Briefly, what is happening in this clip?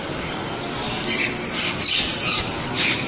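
Birds chirping outdoors.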